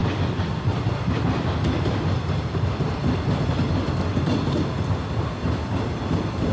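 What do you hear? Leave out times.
JR 415 series 100-subseries electric multiple unit drawing into a station: a steady low wheel-and-rail rumble broken by a few sharp clacks as its wheels pass over rail joints.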